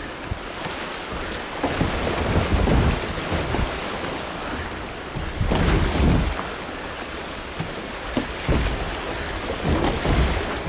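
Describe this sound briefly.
Shallow creek water rushing through riffles around a kayak, with paddle strokes splashing.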